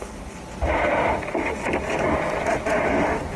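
Folded sheet of plain white paper rustling softly as it is opened out and smoothed on a table, starting about half a second in, with a few small crackles.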